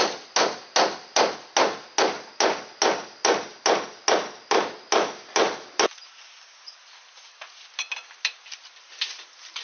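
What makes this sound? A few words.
hammer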